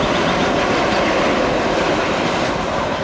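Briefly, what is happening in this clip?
Boeing 737-800 jet airliner on its takeoff run, its CFM56 turbofans at takeoff thrust making a loud, steady rush of engine noise as it rotates and lifts off.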